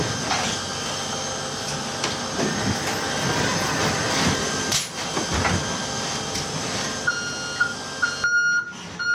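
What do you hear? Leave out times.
Electric Heil side-loader garbage truck's automated arm lifting and dumping a recycling cart, its hydraulics giving a steady high whine and hiss, with scattered clanks and knocks as the cart is shaken and the recyclables drop into the hopper.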